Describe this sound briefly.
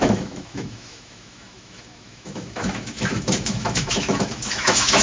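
Freshly caught Atlantic mackerel flapping and slapping on the boat, a rapid irregular patter of small thumps and wet slaps. It comes in two spells.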